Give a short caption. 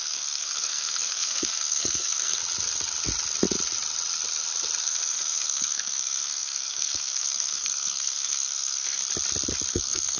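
Battery-powered Thomas & Friends toy engines running against each other on plastic track, their small geared motors whirring steadily with scattered clicks and rattles from wheels and couplings.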